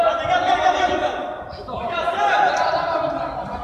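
Men's voices shouting and calling out in long drawn-out calls, in two stretches with a short break about halfway through.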